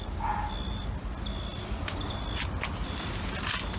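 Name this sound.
beep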